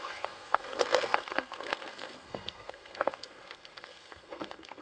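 Camel chewing a spiny prickly pear cactus pad: a rapid, irregular crunching and crackling of the fibrous pad and its spines between the teeth, thinning out and fading away near the end.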